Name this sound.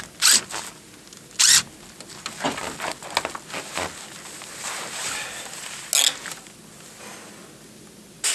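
power drill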